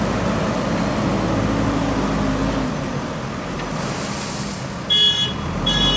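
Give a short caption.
JCB 3DX backhoe loader's diesel engine running as it works through a shallow river.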